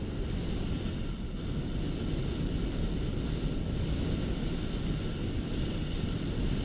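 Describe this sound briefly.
Wind from a paraglider's flight buffeting the action camera's microphone.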